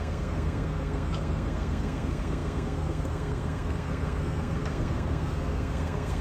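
Diesel engine of a Hitachi ZAXIS 210K hydraulic excavator running steadily, an even low hum with a couple of faint ticks.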